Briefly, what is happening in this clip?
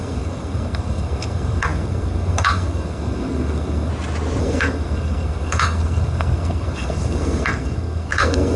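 Handheld infrared thermometer's trigger clicking, pressed and released about a dozen times at irregular intervals, some clicks in quick pairs, over a faint steady hum.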